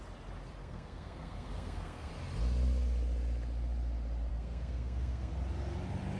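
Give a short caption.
City road traffic.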